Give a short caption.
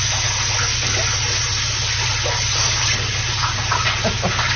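Pressure washer spraying water: a steady hiss of the jet over the machine's low steady hum.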